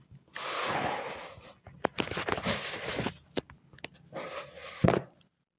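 Handling noise close to the microphone: three spells of rustling and scraping with a few sharp clicks, and a loud knock about four and a half seconds in.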